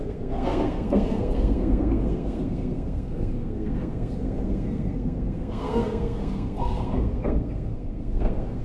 Ottignies-Louvain-la-Neuve, Belgium - Ottignies station
The Ottignies station on a saturday morning. Security guards discussing very quietly near the door, a woman lets the phone fall on the ground. Walking in the tunnel and on the platform. Train to Brussels arrives, I embark. Quiet discussions in the train, a person on the phone with a strong accent.